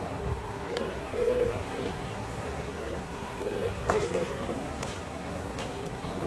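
A dove or pigeon cooing in two short phrases of soft coos, the first about a second in and the second about three and a half seconds in, over a steady background hiss.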